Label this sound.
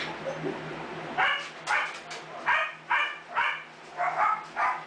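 puppy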